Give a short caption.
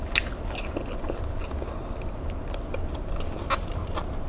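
A person chewing and biting food, with irregular small crunches and clicks throughout.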